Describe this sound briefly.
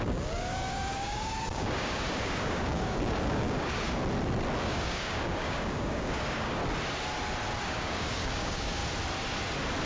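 An FPV racing quadcopter in flight, heard from its onboard camera: a steady rush of wind and propeller noise.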